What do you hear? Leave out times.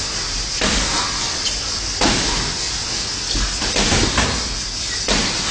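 Boxing sparring.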